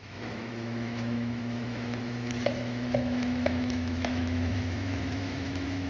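Metal spatula clanking and scraping in a wok as fried rice is stir-fried, sharp knocks every half second or so from about two and a half seconds in. A steady hum comes in about half a second in and continues underneath.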